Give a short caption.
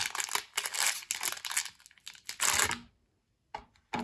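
Plastic cereal-bar wrappers crinkling and tearing as they are opened, in two long stretches of rustling with a short pause between them.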